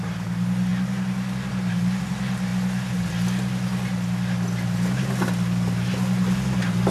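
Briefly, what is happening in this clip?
Jeep engine running at low, steady revs while crawling over a rocky wash, growing louder as it comes closer, with a few sharp clicks of rocks under the tyres.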